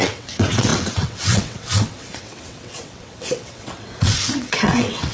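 Edges of a paper card panel being scraped to distress them: a series of short, irregular scraping strokes in clusters.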